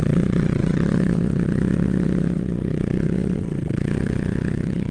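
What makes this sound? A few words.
dirt bike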